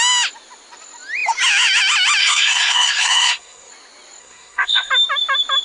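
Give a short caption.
Monkeys calling: a string of high screeches and chirping calls, many sliding up and down in pitch.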